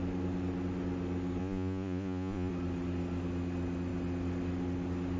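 Steady drone of a DHC-6-300 Twin Otter's two Pratt & Whitney PT6A-27 turboprop engines and propellers, heard inside the cockpit on final approach. There is a faint high whine over an even rush of noise.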